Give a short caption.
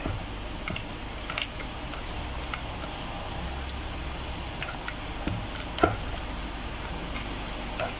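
Wire whisk beating runny cake batter in a plastic bowl: irregular light clicks and taps of the wires against the bowl, over a steady background hiss.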